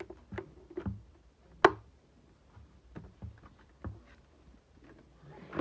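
Hard plastic clicks and knocks from an Ignyte IGN-4 full-face helmet's visors being worked by hand, the inner sun visor and the clear outer visor clicking through their detents. One sharp click stands out about one and a half seconds in, with a quick run of clicks near the end.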